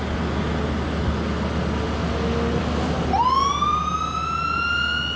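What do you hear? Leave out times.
Fire engine sirens wailing.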